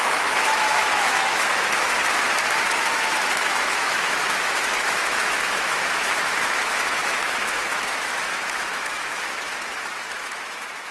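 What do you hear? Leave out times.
Large concert audience applauding.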